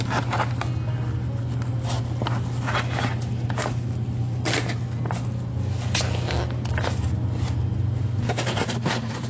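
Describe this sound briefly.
Knife scraping cubes of soft butter off a paper wrapper into a glass bowl of flour, with the paper crinkling and scattered short clicks and scrapes, over a steady low hum.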